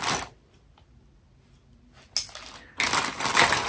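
Plastic baggie of watches being rummaged through by hand: crinkling plastic with small rattles. There is a short burst at the start, a pause, then steady rustling again from about two seconds in.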